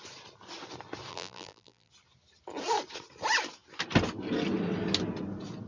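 Clothes rustling as a backpack is packed, then a zipper pulled in several quick strokes. About four seconds in a latch clicks and a van's sliding side door rolls open.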